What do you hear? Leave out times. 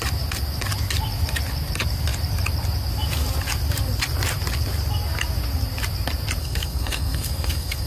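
Forest ambience: a steady high-pitched insect drone.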